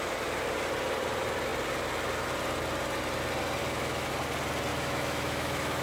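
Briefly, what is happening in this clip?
Richpeace 20-head flat embroidery machine running at 1200 rpm, its heads stitching together in a steady, unbroken mechanical run.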